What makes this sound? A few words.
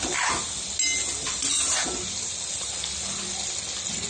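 frying pan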